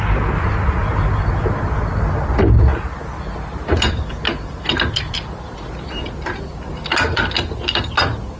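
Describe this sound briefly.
Short irregular runs of sharp metal clicks and clanks from hand tools being worked on the snow plow.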